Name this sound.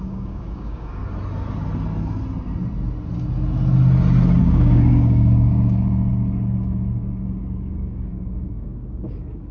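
car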